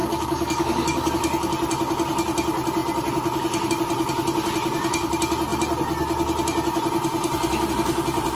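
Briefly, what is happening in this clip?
A small engine running steadily at idle, its pitch holding level with an even rapid pulse.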